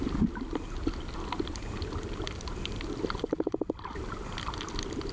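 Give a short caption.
Underwater sound: water gurgling and sloshing.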